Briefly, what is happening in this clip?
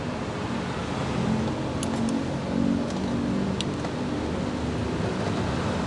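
Steady road traffic noise from a busy street, with a few faint clinks of a metal spoon and fork against a ceramic soup bowl.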